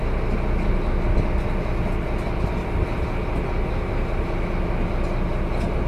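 Fishing boat's engine running steadily: a low, even drone with no change in speed.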